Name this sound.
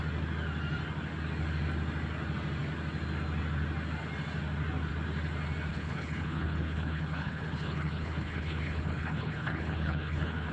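boat engine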